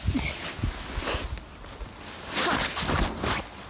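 Footsteps, scuffs and knocks of boots on a wooden fence and snow while climbing over it, with jacket fabric rubbing close to the microphone; irregular, loudest about three seconds in.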